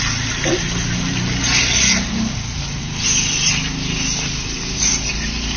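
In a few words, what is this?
stirring pot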